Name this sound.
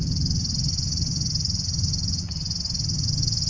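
insect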